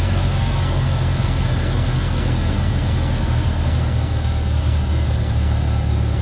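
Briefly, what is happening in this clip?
Piston engine and propeller of a Van's RV-7 in flight, heard inside the cockpit with steady airflow hiss.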